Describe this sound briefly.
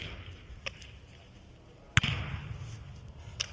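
Football struck again and again as two players pass and control it in the air.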